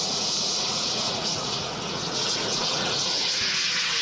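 Radio-controlled model turbine jet engine flying a low pass, a loud, steady rushing hiss that swells a little in the second half.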